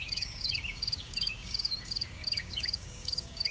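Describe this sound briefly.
Birds chirping with many short, quick falling notes over a steady, fast-pulsing insect chorus, with a low steady rumble underneath.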